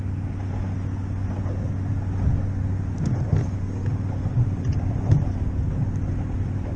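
A steady low motor hum with wind on the microphone, and a few short knocks between about two and a half and five and a half seconds in.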